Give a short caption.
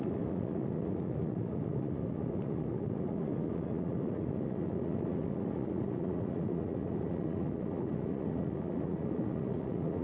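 Steady cabin noise inside a Bombardier CRJ regional jet in flight: a continuous rush of airflow with the hum of its rear-mounted turbofan engines.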